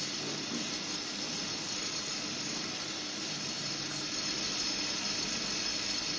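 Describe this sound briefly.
Steady hiss with a faint low hum: the background noise of running factory machinery around a robot assembly cell.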